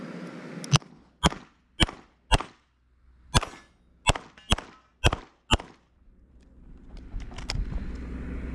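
CZ SP-01 Shadow 9 mm pistol firing a timed course of fire: about a dozen sharp shots in quick strings, roughly half a second apart. A pause of about three seconds in the middle holds only a low rumble before the shooting resumes.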